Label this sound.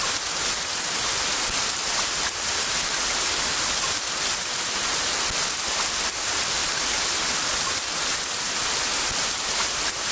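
rain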